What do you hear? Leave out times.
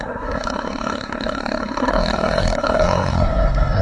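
Honda ATC70 three-wheeler's small single-cylinder four-stroke engine running steadily under way.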